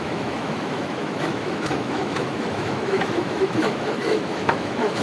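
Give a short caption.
Steady rush of flowing water.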